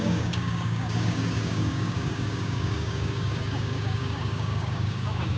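An engine idling steadily, a low even hum with no revving.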